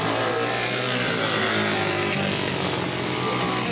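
Flat-track racing motorcycles running on a dirt oval, engine pitch rising and falling as the riders throttle on and off through the turn.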